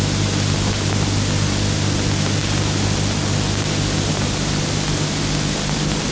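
Steady hiss with a low, unchanging hum underneath, the background noise of an old film soundtrack, with no distinct sound events.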